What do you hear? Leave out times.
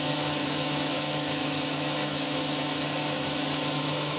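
Cylinder honing machine running as it hones the bores of a Toyota G16E three-cylinder engine block.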